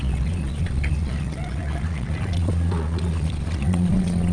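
Several cats chewing and tearing at a raw chicken carcass, with scattered small wet clicks and a steady low hum underneath. A short pitched sound comes in near the end.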